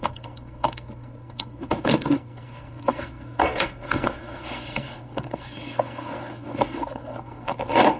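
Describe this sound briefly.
Cardboard shipping box being opened by hand: scattered taps, scrapes and rustles as hands and a small tool work at its taped flaps.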